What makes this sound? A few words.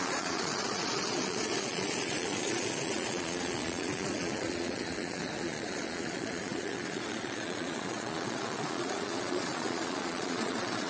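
stream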